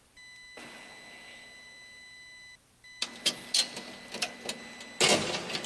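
Objects being handled at an altar: a few sharp clicks and knocks from about three seconds in, the loudest a thud just before the end. A faint steady high tone sits under them and drops out briefly twice.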